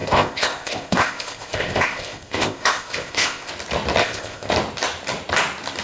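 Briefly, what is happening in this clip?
A group of performers doing body percussion.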